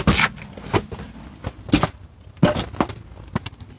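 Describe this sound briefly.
Footsteps crunching over broken concrete rubble and grit.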